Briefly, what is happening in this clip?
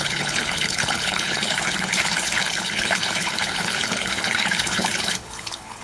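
A stream of water from a fountain spout splashing steadily into a stone trough full of water.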